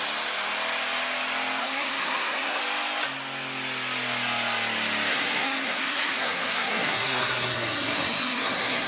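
Twin-turbo 5.3-litre LS V8 at wide-open throttle on a chassis dyno, with a sharp pop about a third of the way in: the silicone coupler blowing off the throttle body under boost. The level dips for a moment, then the engine keeps revving higher with the intake open.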